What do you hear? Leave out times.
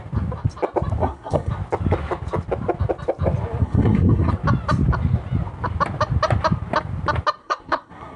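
A chicken clucking over and over in short, irregular calls, while a low rumble comes and goes underneath.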